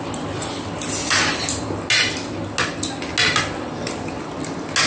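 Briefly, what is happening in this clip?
Eating at the table: several scattered sharp clinks and taps of cutlery and fingers against plates.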